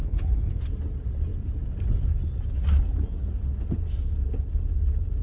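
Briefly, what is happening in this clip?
Car driving slowly over wet streets, heard from inside the cabin: a steady low engine and road rumble, with a few light knocks.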